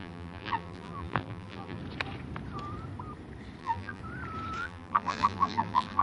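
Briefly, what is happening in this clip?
Young crested cockerels clucking.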